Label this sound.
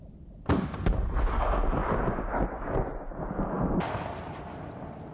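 explosion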